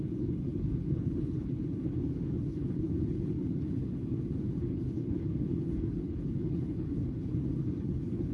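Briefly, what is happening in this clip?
Steady low rumble inside the cabin of a Boeing 737-800 in flight: the drone of its two CFM56-7B engines and the airflow over the fuselage, heard from a window seat by the wing.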